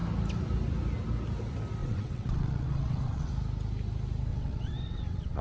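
Baby macaque giving thin, high-pitched squealing cries at the very start, then one short call that rises and falls about four and a half seconds in, over a steady low rumble.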